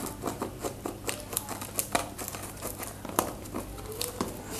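Packing tape and plastic wrap on a cardboard parcel crinkling and tearing as it is pulled open by hand, with many small irregular snaps and clicks.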